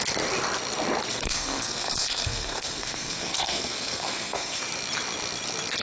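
Potato chip crunching as a toddler chews: a few sharp, scattered crackles, about one a second.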